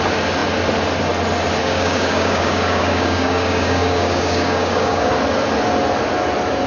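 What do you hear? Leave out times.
Caterpillar 320C hydraulic excavator's diesel engine running with a steady low hum as it swings its arm and bucket.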